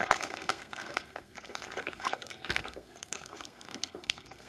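Foil Pokémon booster pack wrappers crinkling as the packs are handled and pulled from a booster box, in short irregular crackles.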